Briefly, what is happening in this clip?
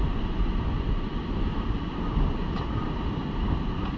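Strong wind buffeting the microphone: a loud, steady low rumble that flutters continuously, with a faint steady hiss above it.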